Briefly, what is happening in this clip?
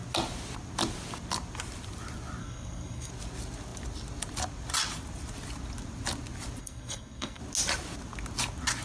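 Thick glossy slime being stretched, folded and squeezed by hand, giving sharp irregular clicks and pops from trapped air pockets. The clicks come in scattered clusters with quiet stretches between.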